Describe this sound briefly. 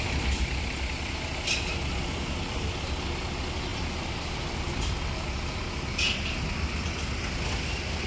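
A large intercity coach's diesel engine running as the bus creeps up a steel ferry loading ramp, a steady low rumble.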